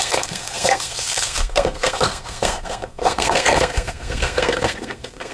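A cardboard 2015-16 Panini Select basketball hobby box being opened by hand and its foil card packs pulled out and set down on a mat. The sound is quiet, scattered cardboard tearing and foil-wrapper rustling with light taps.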